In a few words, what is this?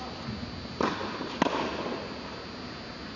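tennis ball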